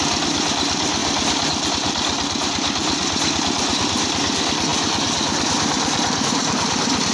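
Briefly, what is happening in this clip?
Single-cylinder diesel engine running steadily with a rapid, even knock as it drives a belt-driven brick-crushing machine.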